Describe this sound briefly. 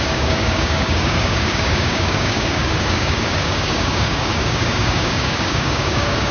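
Steady rushing noise, heaviest in the low end, with a few faint short thin tones now and then.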